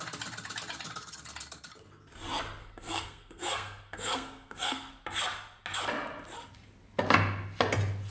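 Sandpaper scraping back and forth along a beech wood handle: fast, continuous rasping at first, then slower, even strokes about every half second. Two loud knocks come near the end.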